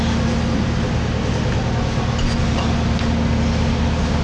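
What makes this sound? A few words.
loader engine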